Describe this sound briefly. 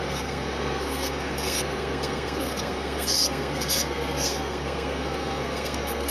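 Metal palette knife scraping and spreading thick wet aluminium-flake watercolour paste across a glass slab.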